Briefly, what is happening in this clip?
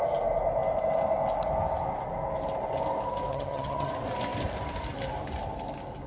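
Garden-railway model train running: the locomotive's electric motor whines steadily while the wheels click over the rail joints.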